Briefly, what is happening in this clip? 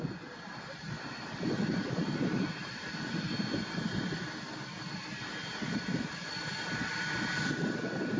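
Pratt & Whitney PW4060 turbofans of a Boeing 767-300ER at taxi thrust: a steady high whine over an uneven low rumble.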